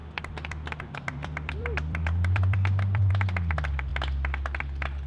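Scattered hand-clapping from a small crowd applauding a trophy winner. A low vehicle engine drone swells and fades about two to four seconds in.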